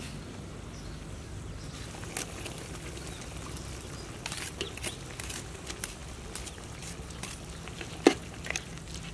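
A pot of duck stew bubbling at the boil, with scattered clinks of a metal ladle stirring against the metal pot; the loudest knock comes near the end.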